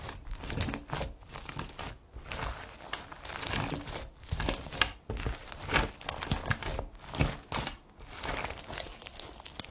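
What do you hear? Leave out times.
Hands squeezing and kneading bead-filled glitter slime, a dense, near-continuous crackle of small clicks and squelches.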